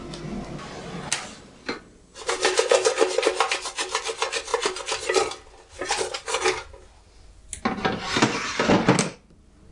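Frozen fries rattling in a Tefal Easy Fry air fryer basket as it is shaken in rapid strokes for about three seconds, partway through cooking so they crisp evenly. Two shorter scraping rattles follow as the basket is handled.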